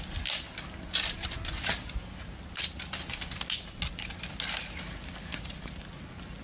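Dry twigs and thin sticks being snapped by hand: about half a dozen sharp cracks at irregular intervals, with lighter rustling of sticks between them.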